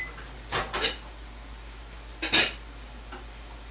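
A microwave oven stops with a short high beep as it finishes, then dishes and pots clink and knock, a pair of hits about a second in and another near the end.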